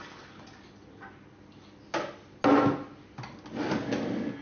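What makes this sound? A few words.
water tap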